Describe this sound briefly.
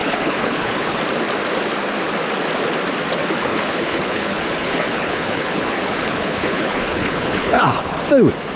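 A small, rocky creek running over stones: a steady rush of water.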